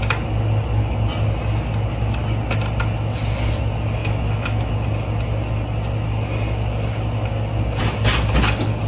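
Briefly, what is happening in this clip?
Scattered light clicks and taps of a wrench and terminal bolt as the negative cable is fastened onto a motorcycle battery.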